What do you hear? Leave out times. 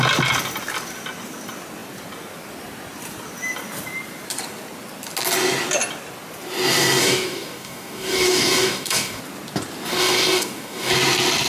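Wooden boards of a strapped lumber bundle knocking and scraping as it is handled and rigged on a zip line: a few sharp knocks early.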